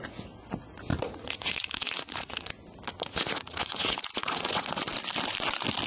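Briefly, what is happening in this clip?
Plastic trading-card pack wrapper being torn open and crinkled by hand.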